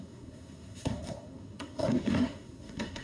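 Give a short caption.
Scattered clicks and plastic knocks as a food processor's bowl and lid are handled and fitted.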